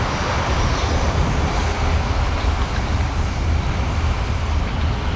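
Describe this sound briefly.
Wind buffeting the microphone outdoors: a steady low rumble with an even hiss above it.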